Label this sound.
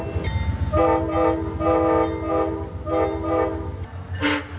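train horn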